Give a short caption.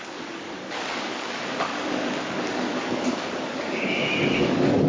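Rain falling steadily onto a wet paved surface and into a shallow puddle, with scattered drip ticks.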